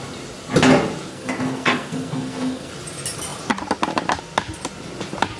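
Metal knocks and clattering of a rotisserie spit and oven rack as a roast chicken on the spit is handled and lifted out of an electric oven-toaster-grill: a loud knock about half a second in, another a second later, then a quick run of light clicks and rattles in the second half.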